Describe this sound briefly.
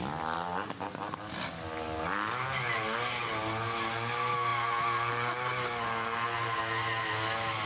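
Stunt motorcycle engine revving up and down in quick blips.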